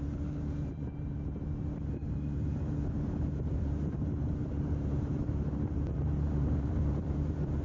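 Motorboat engine running steadily as the boat cruises, a low even hum under a continuous hiss of water and air, growing slightly louder.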